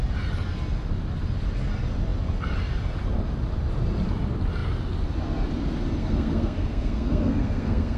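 Wind buffeting the microphone outdoors: a steady low rumble with no pauses.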